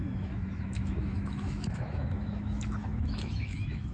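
A crisp, juicy apple being chewed with the mouth closed, with a long, steady, low hummed 'mmm' of enjoyment and a few sharp crunching clicks, over a steady low rumble.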